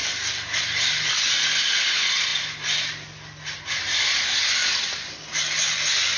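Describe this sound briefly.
HSP 94123 Flying Fish 1:10 4WD brushed electric RC drift car driving on a tile floor. The brushed motor whines and the tyres hiss as the car slides, in several surges that swell and drop as the throttle is worked.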